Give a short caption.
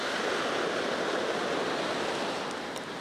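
Surf breaking and washing up a sandy beach, swelling and easing off in surges.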